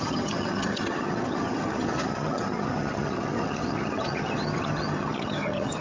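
A bird chirping in quick runs of short notes over steady outdoor background noise, with a few sharp clicks about a second in and near the end.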